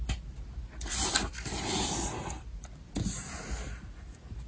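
A sheet of origami colour paper rustling and sliding faintly as it is folded corner to corner into a triangle, in two soft stretches of rustle.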